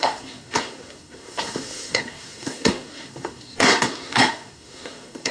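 Small flathead screwdriver prying at the plastic keyboard tabs of a Dell Inspiron N5040 laptop: a series of irregular sharp plastic clicks, the loudest two about three and a half seconds in.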